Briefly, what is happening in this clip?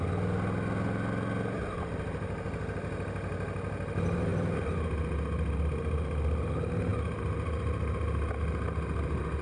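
KTM motorcycle engine running and pulling through changes in engine speed as the bike rides off.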